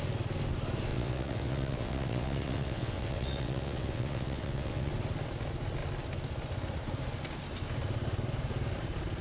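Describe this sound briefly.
Steady, loud motorbike and road-traffic noise with a heavy low rumble.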